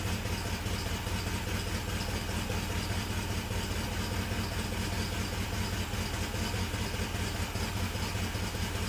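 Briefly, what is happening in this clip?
1985 Ford Mustang GT's 5.0-litre V8 idling steadily through its stock exhaust with a slow rumble, still warming up after a cold start following two months standing unused.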